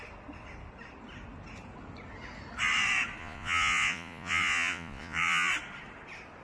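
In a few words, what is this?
crow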